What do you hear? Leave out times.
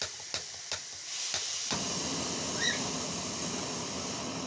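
Backpacking butane-propane canister stove being lit.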